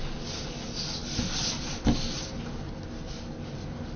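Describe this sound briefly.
Paper and a plastic grid ruler being slid and repositioned on a wooden tabletop.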